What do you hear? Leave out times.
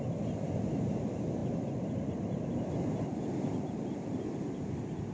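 Ocean surf crashing and washing up a sandy beach: a steady, deep rushing noise that swells louder a few times as bigger waves break.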